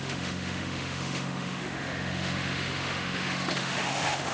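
1/8-scale electric RC buggies running on a dirt track, their motor and gear whine and tyre noise growing louder about halfway through, over a steady low hum.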